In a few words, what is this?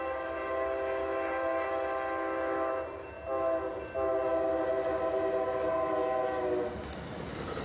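train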